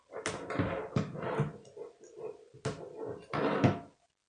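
K'nex plastic pieces clicking and rattling as connectors and rods are snapped together and handled, a series of sharp clicks with a louder clatter near the end.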